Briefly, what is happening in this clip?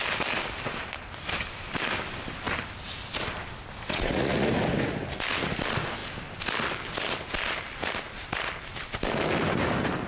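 A pack of black-powder Chipolas firecrackers going off on the ground.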